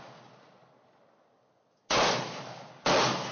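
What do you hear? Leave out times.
AR-15-style semi-automatic rifle fire: about a dozen single shots at an uneven pace, each loud crack trailing off in an echo.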